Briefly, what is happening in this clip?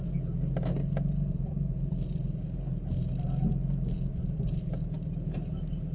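Porsche 718 4.0-litre flat-six engines at a slow crawl, a steady low drone heard from inside the cabin of the following Boxster GTS, with a light knock or two.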